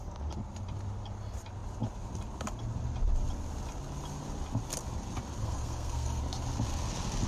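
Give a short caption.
Heavy rain pelting a car's windshield and roof, heard from inside the cabin: a steady hiss with scattered sharp ticks of drops over the car's low rumble, while the windshield wipers sweep.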